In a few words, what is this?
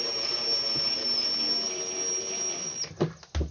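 cordless screwdriver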